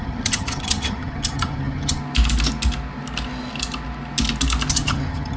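Typing on a computer keyboard: irregular short runs of keystrokes with brief pauses between them.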